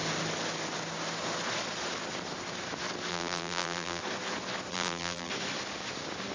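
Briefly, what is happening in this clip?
Motorboat engine towing a barefoot waterskier.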